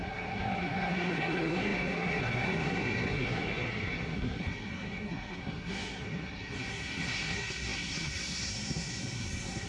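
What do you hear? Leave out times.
A Railjet passenger train rolls past close by, hauled by an electric locomotive and ending with its cab car. It begins with the locomotive's steady multi-pitched whine over the rumble of the wheels.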